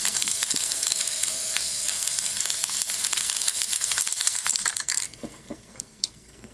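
Aerosol spray can of Ironlak paint spraying in one long hiss, held for about five and a half seconds and then cut off sharply, followed by a few light clicks.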